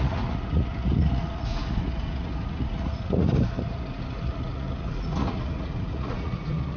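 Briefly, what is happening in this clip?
CCC cab-over garbage truck with a Wayne Curbtender body collecting trash at the curb: the engine runs under a steady whine, with a series of knocks and bangs as the lifting arm handles carts.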